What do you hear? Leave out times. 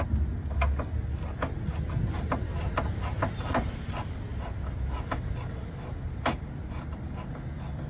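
Irregular sharp metallic clicks and clinks of a screwdriver working a screw out of a steel bracket on a car door's inner frame, over a steady low rumble.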